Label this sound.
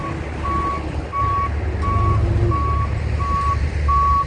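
reversing alarm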